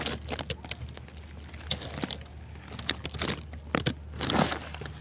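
Irregular crackling and rustling, with a few louder swishes, over a steady low hum.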